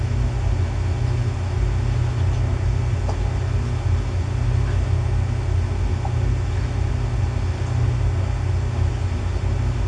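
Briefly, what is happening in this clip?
Steady low rumble with a faint hum, unchanging throughout, and a few faint ticks.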